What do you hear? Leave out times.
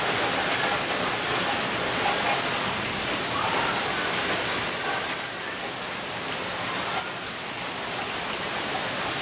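Heavy rain falling steadily in a thunderstorm downpour.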